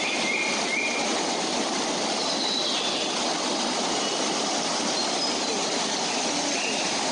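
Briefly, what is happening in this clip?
Rushing water of a rocky river pouring over boulders and small cascades: a steady, fairly loud rush, with short high chirps now and then over it.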